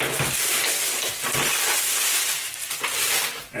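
Clear plastic bag crinkling and rustling as a small appliance is unwrapped and pulled out of it by hand, with a few light knocks of handling.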